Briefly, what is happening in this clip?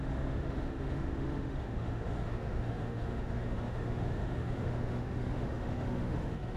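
TVS Raider 125's single-cylinder engine under full-throttle acceleration in Eco mode. The revs climb and drop back with each upshift.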